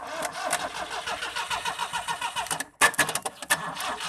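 Starter motor of a 1983 Daihatsu Charade cranking its three-cylinder engine, worked by a wire jumped onto the starter because the original starter cable was chewed through by rats. It cranks in two long bursts with a short break about three seconds in, and the engine does not catch.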